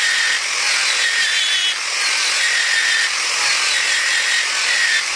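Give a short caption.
Angle grinder with an abrasive disc grinding the steel blade of a machete, a steady high-pitched whine and hiss.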